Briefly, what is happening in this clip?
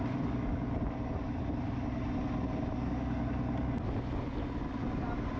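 Crab boat's engine running steadily, with wind buffeting the microphone.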